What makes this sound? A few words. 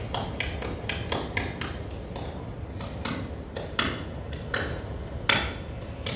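soundtrack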